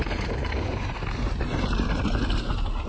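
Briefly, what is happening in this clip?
Mountain bike rolling fast down a dirt singletrack: wind rushing over the handlebar-mounted camera's microphone, with the tyres on dirt and the bike rattling over small bumps.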